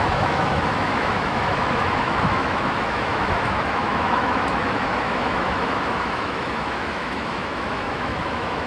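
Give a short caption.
Strong wind blowing across the microphone: a steady rushing noise with low, gusty buffeting that swells and eases.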